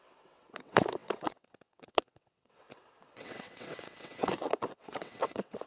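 Handling noise from a handheld phone camera being moved around: irregular clicks, knocks and rubbing, in a short cluster about half a second in, a single sharp click a little after, and a longer stretch in the second half.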